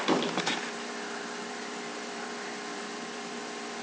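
Steady faint electrical hum and hiss, with a short burst of handling noise and a few light clicks in the first second.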